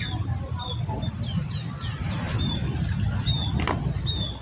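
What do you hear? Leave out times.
Outdoor birdsong over a low, steady background rumble.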